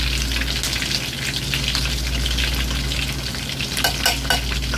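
Chicken thighs deep-frying in hot oil in a metal wok, a steady crackling sizzle. About four seconds in, the metal tongs turning the pieces clack against the pan three times in quick succession.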